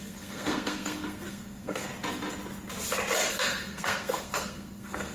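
Light scraping and clicking on the plastic of a robot vacuum as caked dust is picked off its underside with a small stick, in scattered irregular strokes, the sharpest about three seconds in.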